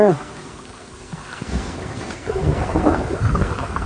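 Canoe paddling: irregular splashing and water sounds from paddle strokes that begin about one and a half seconds in, with low rumbling underneath.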